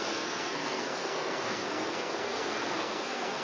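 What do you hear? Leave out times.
Dirt late model race cars' V8 engines running hard at racing speed around a dirt oval, a steady wall of engine noise whose pitch rises and falls as the cars pass and change speed. The sound comes through the hiss and muddiness of an old VHS tape recording.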